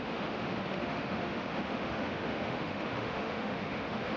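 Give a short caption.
Fast mountain river rushing and churning over rocks and small cascades, a steady, even rush of white water.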